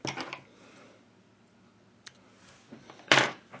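Small handling sounds of fly tying at the vise: a few light clicks and rustles of fingers and thread. A short, louder rush comes near the end.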